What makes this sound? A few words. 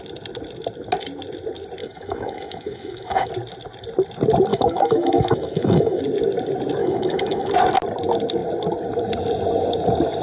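scuba bubbles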